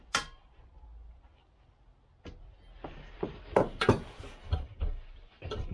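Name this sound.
exhaust pipe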